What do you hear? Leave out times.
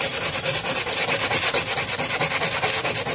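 80-grit sandpaper rubbed by hand in fast strokes over a rusted steel car body panel, grinding the rust off.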